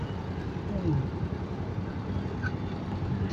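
Street traffic noise, a steady low rumble of vehicles on a city road.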